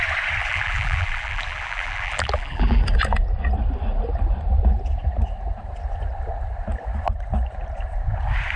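Steady rush of running water. About two and a half seconds in it turns muffled for several seconds, with a quick cluster of sharp clicks or knocks as it drops away and one louder click near the end, before the full rush comes back.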